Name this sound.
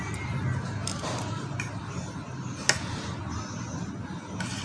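cutlery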